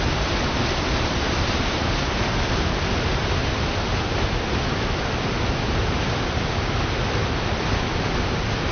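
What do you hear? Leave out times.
Creek water pouring over small waterfalls and cascades, a steady loud rush of falling water.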